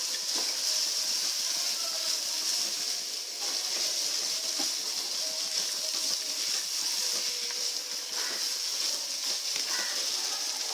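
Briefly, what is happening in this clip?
Black peas and onion-tomato masala sizzling in hot oil in a kadhai while being stirred with a plastic spatula: a steady high hiss throughout.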